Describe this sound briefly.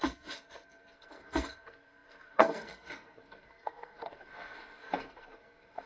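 A handful of sharp, irregular knocks and clunks.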